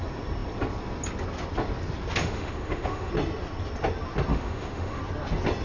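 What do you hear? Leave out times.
Passenger train's ICF coach rolling slowly out of a station, heard at the open doorway: a steady low rumble of wheels on rail.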